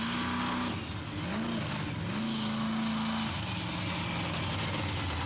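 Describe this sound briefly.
Supercharged methanol-burning mega truck engine revving hard on the dirt track, its pitch climbing and dropping again and again as the throttle is worked on and off.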